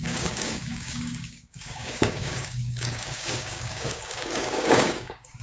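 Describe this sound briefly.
Plastic wrapping crinkling and rustling as it is handled.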